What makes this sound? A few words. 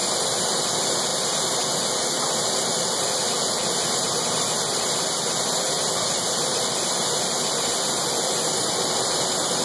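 torch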